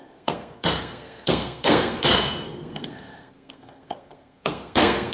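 Hammer blows on the steel top ring of a large bottle jack, each strike ringing metallically, struck to try to break the seized ring loose. There are five quick blows, a pause of about two seconds, then three more near the end.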